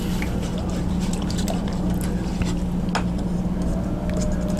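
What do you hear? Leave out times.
Paintbrush being cleaned in a water container.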